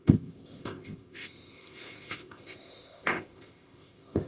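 Handling noises as glue bottles are set down and picked up on a plastic-sheeted worktop: a sharp knock about a third of a second in, then a few lighter clicks and short rustles, over a faint steady hum.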